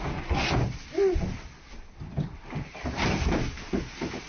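Wood shavings being dumped out of a bin onto the floor: a run of irregular rustling scrapes and knocks.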